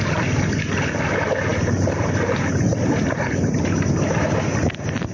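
Loud, steady rush and slosh of water around people wading chest-deep, with wind buffeting the microphone.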